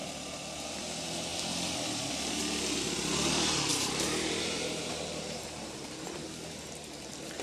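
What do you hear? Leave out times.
A motor vehicle passing by.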